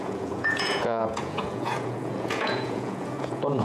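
Crisp battered deep-fried sesbania flowers and sliced shallots being tossed by hand in a stainless steel mixing bowl, with several light clicks of metal on metal.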